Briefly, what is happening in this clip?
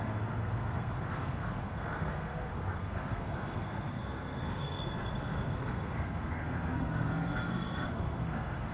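Birds calling, with short cawing calls scattered through, over a steady low hum.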